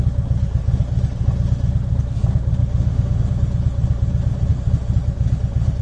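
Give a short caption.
2014 Harley-Davidson Ultra Classic Limited's V-twin engine idling steadily.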